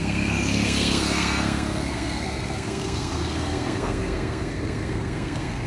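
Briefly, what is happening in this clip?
A slow-moving jeep's engine running steadily under indistinct voices.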